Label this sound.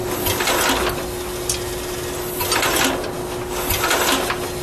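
engine starter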